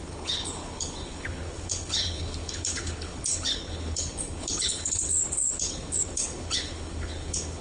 Soundscapes > Nature
Pender island birds in a forest near a dam and lake
Birds recorded in Pender island next to a lake
birds, dam, trees